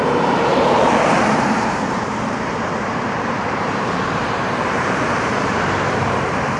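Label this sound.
road traffic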